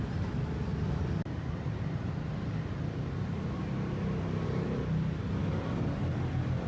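City street ambience dominated by a steady low rumble of passing road traffic, with a brief break about a second in.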